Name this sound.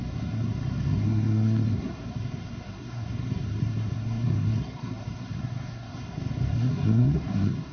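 vehicle engine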